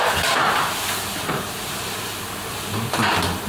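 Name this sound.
door trim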